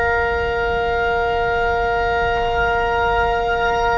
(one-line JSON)
{"title": "dortmund, reinoldi church, main church hall - dortmund, reinoldikirche, organ tuning 02", "description": "inside the main church hall - tuning of the organ part 02\nsoundmap nrw - social ambiences and topographic field recordings", "latitude": "51.51", "longitude": "7.47", "altitude": "96", "timezone": "Europe/Berlin"}